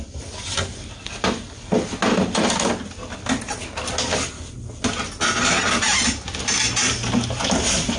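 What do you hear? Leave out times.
Plastic side cover of an HP Color LaserJet M452 laser printer being handled and fitted against the printer's chassis: scattered plastic clicks, knocks and scraping.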